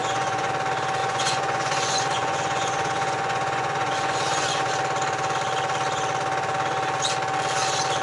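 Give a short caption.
Steady mechanical whirr and fast rattle of a cine film projector running, with a constant hum-like tone throughout.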